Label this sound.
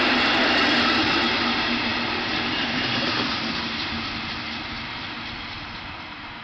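train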